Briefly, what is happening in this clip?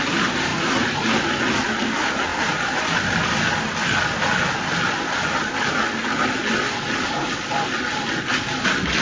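A hand float rubbing over freshly applied textured thin-coat render, a steady gritty scraping as the render is worked to its finish.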